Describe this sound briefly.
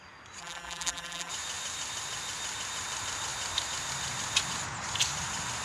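Birds chirping.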